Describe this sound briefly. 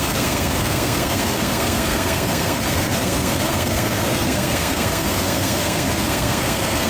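Water spilling over a small dam in two short falls onto rocks below, a steady, even rush of falling water.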